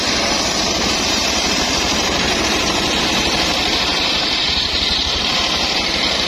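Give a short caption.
Engine-driven homemade circular saw bench running steadily while a teak log is fed through the blade, ripping it lengthwise. Over the engine's drone there is a high whine from the cut.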